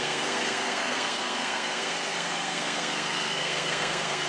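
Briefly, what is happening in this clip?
Gasoline-engine EDCO concrete floor grinder running steadily as its disc grinds a concrete floor: a constant engine note under a steady high whine and hiss.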